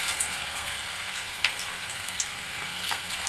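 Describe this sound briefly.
Hot oil in a steel kadai sizzling and crackling with many small pops as gram-flour-battered okra is dropped in by hand to deep-fry.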